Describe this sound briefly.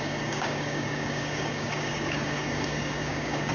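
A steady low mechanical hum.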